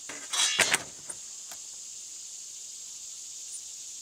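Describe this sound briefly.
Nail gun firing nails into plywood roof decking.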